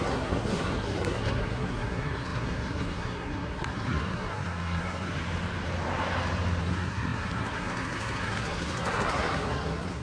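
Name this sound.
car trunk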